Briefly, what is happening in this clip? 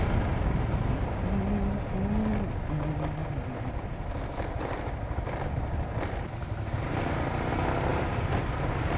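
Yamaha motor scooter's engine running while riding, with wind and road noise on the handlebar-mounted camera's microphone; loudness dips a couple of times along the way.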